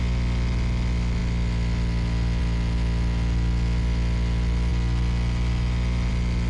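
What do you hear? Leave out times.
Ducati XDiavel S's 1262 cc Testastretta V-twin running through a full Termignoni exhaust, held at steady revs while cruising.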